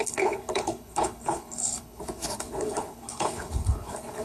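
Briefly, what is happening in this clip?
Small plastic toy figures being handled and moved on a tabletop: a quick irregular run of light clicks and taps.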